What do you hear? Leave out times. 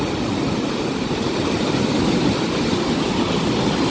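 Surf washing onto a sandy beach, heard as a steady rushing noise mixed with wind buffeting the phone's microphone.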